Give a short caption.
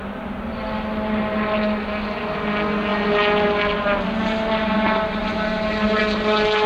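Distant WTCC touring car engine heard across the circuit.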